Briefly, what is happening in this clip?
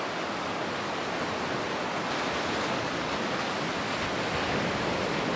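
Sea waves washing against a rock breakwater, with wind.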